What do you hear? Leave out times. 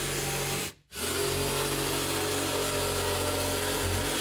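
Cordless reciprocating saw cutting a round hole through an asphalt shingle roof, running steadily with two short breaks.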